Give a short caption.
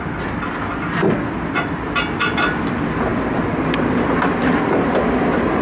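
Irregular metal knocks, clinks and scrapes of a towbar bracket and its bolts being handled and wiggled into position inside a car's rear crossmember.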